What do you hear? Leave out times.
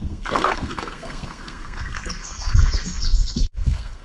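Canoe paddles dipping and pulling through water, with irregular splashes and knocks.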